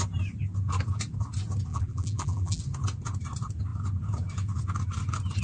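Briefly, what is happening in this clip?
A knife cutting into raw green capsicums (bell peppers) to remove the stems and seed cores: a dense run of crisp cutting clicks and scrapes, over a steady low hum.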